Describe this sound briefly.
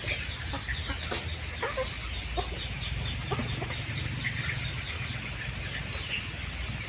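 Domestic chickens clucking as they forage, with many short, high chirps scattered throughout.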